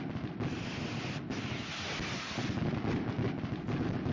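Stored fireworks going off in a fire: a loud, dense, continuous crackle of rapid pops and bangs.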